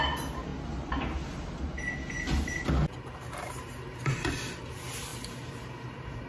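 Microwave oven in use: a click as the door is worked, a short single beep, and a heavy clunk of the door shutting. A few seconds later, a bowl on a plate is set down on a table with two quick knocks.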